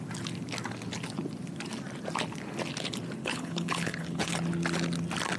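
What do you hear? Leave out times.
A Doberman chewing and crunching through a whole raw Cornish hen, bones cracking in irregular sharp bites.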